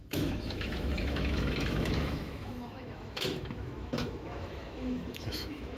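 A balcony door slides open with a sharp clack, followed by a steady low rush of open-air background noise and a couple of light knocks.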